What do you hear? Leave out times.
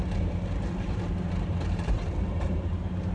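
Snowplow truck's engine running steadily, heard from inside the cab, with a few sharp knocks as the plow works.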